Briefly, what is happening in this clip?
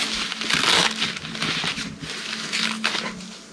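Rustling and crinkling as a padded camera shoulder bag and its velcro-fastened inner dividers are handled and moved into place.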